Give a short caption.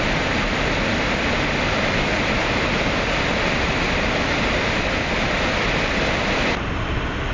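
Floodwater from Shihmen Dam's fully opened floodgates rushing and crashing down below the dam.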